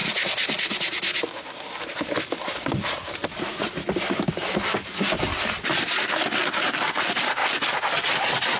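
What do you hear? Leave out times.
Stiff brush scrubbing back and forth in quick, even strokes, with short breaks between clips.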